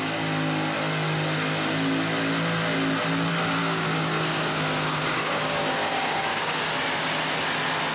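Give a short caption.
Modified pulling tractor with several supercharged V8 engines revving up and climbing in pitch as it launches.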